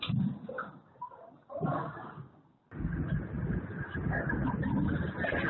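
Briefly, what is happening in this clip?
Storm noise.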